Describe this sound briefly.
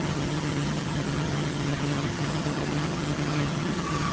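Wood chipper's engine running steadily.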